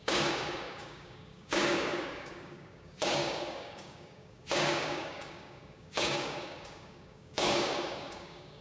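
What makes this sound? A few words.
makiwara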